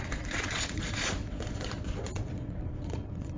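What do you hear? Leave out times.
Tea-bag sachets torn open and crinkled by hand, with a run of small crackles and rustles as the tea bags go into ceramic mugs. A few sharp knocks follow.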